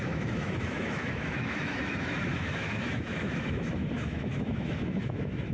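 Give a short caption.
Freight train of open high-sided wagons rolling past close by: a steady rumble of steel wheels on rail.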